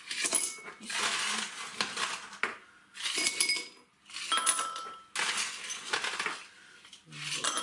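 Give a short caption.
Ice cubes rattled in a plastic box and dropped into glass tumblers, clinking against the glass.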